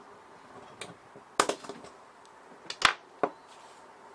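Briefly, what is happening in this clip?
Cordless drill fitted with a step drill bit, running in about five short bursts as it bores an 8 mm hole through a small bottle cap held in a wooden block. A few sharp knocks and clicks come before and after the drilling.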